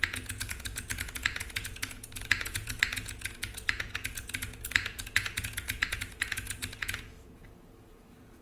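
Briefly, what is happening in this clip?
Typing on a Cornetto 60 mechanical keyboard with Milkstotle 65 g switches, GMK Toxic ABS keycaps and an FR4 plate in a pin-mounted sandwich build.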